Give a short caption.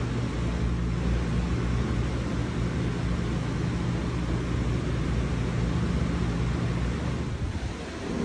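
Steady hum and hiss of a running machine, such as a room fan or air conditioner.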